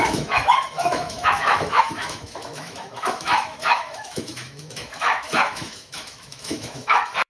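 Several pugs barking and yipping excitedly in short, irregular calls, a few each second.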